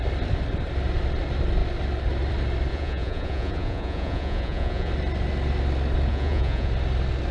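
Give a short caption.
Dirt bike engine running steadily on the move, with a continuous low rumble underneath.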